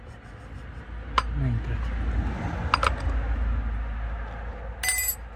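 Steel socket wrench clicking and clinking against the bar nuts of a Defender DC-3600 chainsaw as they are worked loose, over a low rumble. About four and a half seconds in comes a short, ringing metal clink.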